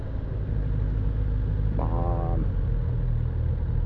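Kawasaki ZX-10R's inline-four engine running with a deep, low purr under wind noise as the bike rolls down to a stop in town traffic. A short steady-pitched tone sounds about two seconds in.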